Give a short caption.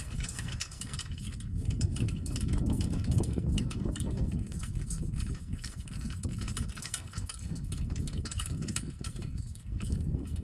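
Hand-wound screw jack of a ride-on mower lift being cranked, lifting the mower: rapid, irregular metallic clicks from the threaded rod and handle over a steady low rumble.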